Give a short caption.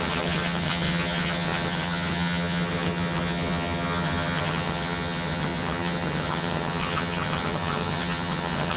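An engine revving up.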